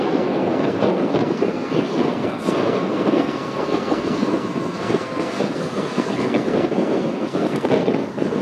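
Engine of a radio-controlled scale model plane flying overhead: a faint steady whine that sags slightly in pitch, under heavy wind noise on the microphone.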